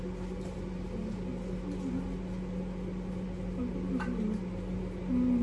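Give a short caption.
Steady low hum of a kitchen appliance.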